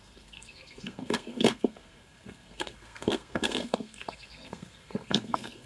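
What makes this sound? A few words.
wok cooking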